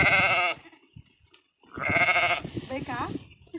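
Two loud, quavering bleats from the mixed flock of sheep and goats, each under a second long and about two seconds apart.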